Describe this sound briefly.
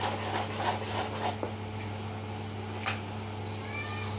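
Hands rubbing and stirring a dry flour mix in a plastic bowl.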